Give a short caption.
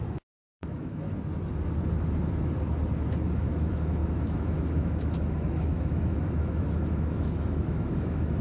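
Steady, even roar of a jet airliner's cabin in flight, engine and air noise sitting low.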